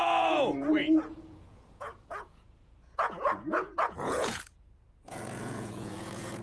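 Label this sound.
man screaming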